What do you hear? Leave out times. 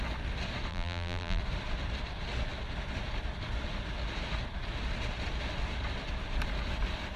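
Wind rushing over a bike-mounted camera's microphone, with tyre noise on rough asphalt, as a road bike rides at speed.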